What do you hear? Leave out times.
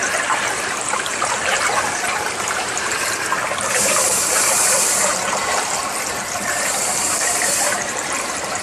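Water trickling and splashing steadily in a koi tank, with a few louder spells of hiss and small splashy clicks.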